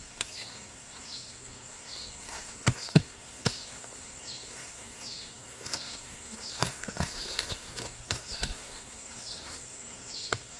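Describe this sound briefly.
Steady high-pitched insect drone, overlaid with sharp snaps and rustling as leafy plants are picked and handled by hand.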